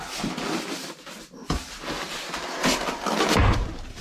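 Rustling and handling of a cardboard box and polystyrene packing as a packed spindle is lifted out, with a knock about two seconds in and a louder dull thump near the end as the polystyrene block is set down.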